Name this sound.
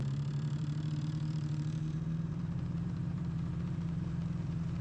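jet ski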